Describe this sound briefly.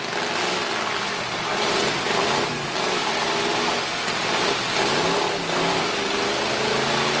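Demolition derby cars' engines revving up and down over a steady din of engine noise and crowd voices.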